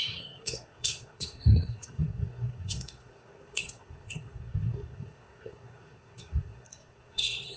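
Close-up eating sounds of a person eating rice and fish by hand: a slurp at the start, then scattered wet lip smacks and sharp mouth clicks while chewing.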